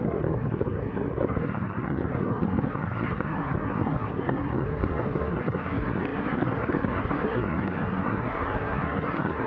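Distant motorway traffic: a steady rumble of cars and trucks crossing a high viaduct. A faint steady tone joins in about seven seconds in.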